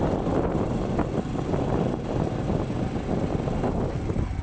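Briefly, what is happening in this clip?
A motorcycle riding along a road: steady engine noise mixed with wind rushing over the microphone.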